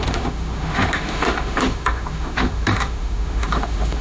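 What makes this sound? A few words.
rivet gun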